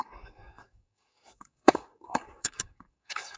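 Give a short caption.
Tennis ball being struck with a racquet in a continuous rally against a hitting wall.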